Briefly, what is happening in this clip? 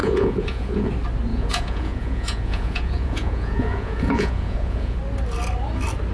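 Light, irregular metallic clicks and ticks as long-nose pliers bend and tap thin metal wire against a steel hammer head, with a steady low hum underneath.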